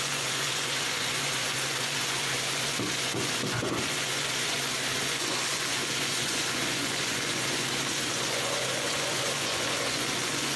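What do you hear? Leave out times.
Pork chops sizzling steadily on a hot flat grill, freshly doused with marinade.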